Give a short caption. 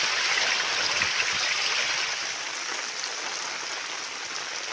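Heavy rain falling, with muddy runoff water flowing over a flooded street.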